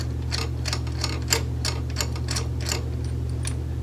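Light, irregular clicking, about two or three clicks a second, from a spark plug socket and extension being turned by hand to back a long-threaded spark plug out of the cylinder head. A steady low hum runs underneath.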